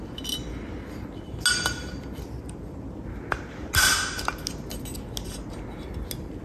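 Throwout bearing's clips snapping onto the steel clutch fork of a Porsche Boxster 986: light ticks of handling, then two sharp snaps about two seconds apart, the second the louder, as the bearing clips into place on the fork.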